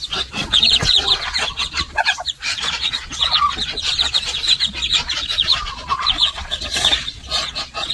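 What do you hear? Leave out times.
A brood of ducklings peeping: rapid, high-pitched chirps running on without pause, with a few lower calls mixed in.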